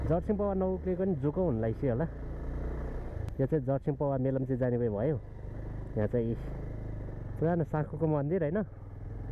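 A person talking in several bursts over the steady low running of a motorcycle engine while riding.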